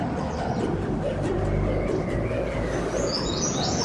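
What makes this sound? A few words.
bird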